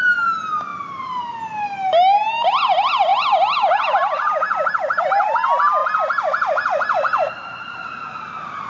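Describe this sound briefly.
Police car sirens passing: a wail rising and falling.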